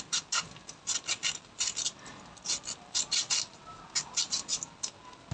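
Small kitchen knife slicing thin rounds off a lemon held in the hand: faint, crisp cuts through the rind in several short runs.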